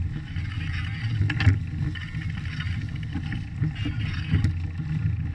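Fat-tyred bike rolling over dry leaves and twigs, the tyre crackling through the litter, under a steady rumble of wind on the microphone. A few sharp knocks come as it hits bumps, one about one and a half seconds in and another near the end.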